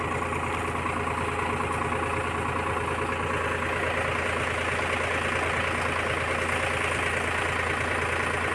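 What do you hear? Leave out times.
Tractor diesel engine running steadily, driving a belt-driven generator mounted on its rear.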